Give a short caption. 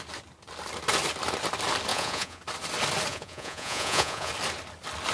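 Packaging rustling and crinkling as gift items are handled and unwrapped, with irregular small clicks and scrapes.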